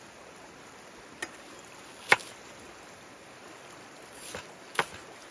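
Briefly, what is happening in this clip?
River flowing steadily, with scattered sharp knocks and taps over it.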